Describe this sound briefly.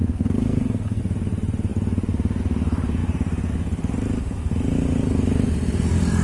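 Yamaha WR155R's single-cylinder four-stroke engine running steadily at low revs.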